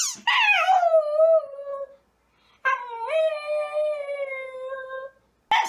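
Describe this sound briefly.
Small dog howling.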